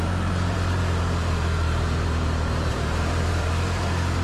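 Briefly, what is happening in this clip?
Can-Am ATV engine running steadily under load as it drives through shallow floodwater, with water splashing and spraying around the wheels.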